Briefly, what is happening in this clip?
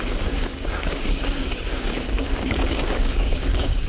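2016 Specialized Stumpjumper S-Works full-suspension mountain bike descending loose, rocky singletrack: tyres grinding over rock and gravel, with scattered clicks and knocks of the bike rattling over the stones. Wind rumbles steadily on the action camera's microphone underneath.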